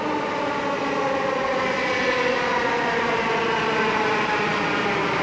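Delhi Metro train pulling into an elevated station as it passes close by. Its traction motors whine in several tones that fall steadily in pitch as it slows, over the rumble of wheels on rail, growing louder as the cars pass.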